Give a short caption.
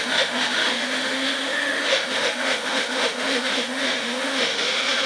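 Magic Bullet blender motor running continuously, chopping chunks of green apple, ginger and lemon with no liquid added. Its pitch wavers up and down as the load on the blades changes.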